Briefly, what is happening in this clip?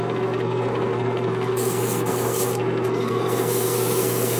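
Airbrush hissing as it sprays paint.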